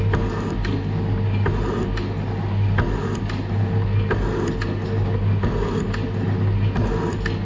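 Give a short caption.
Metal shaper running and cutting a metal block.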